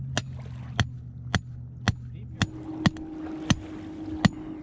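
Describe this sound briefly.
A rock repeatedly striking the top of a short pipe used as a rod holder, driving it into gravelly ground.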